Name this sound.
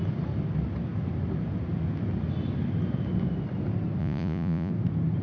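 vehicle engine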